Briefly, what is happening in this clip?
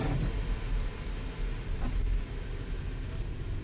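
Car cabin noise while driving on a snowy road: a steady low rumble of engine and tyres.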